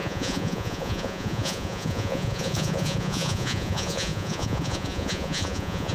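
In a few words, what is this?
outdoor ambience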